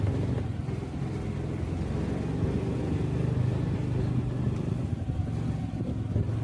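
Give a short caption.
Honda Activa scooter's single-cylinder four-stroke engine running steadily as the scooter is ridden.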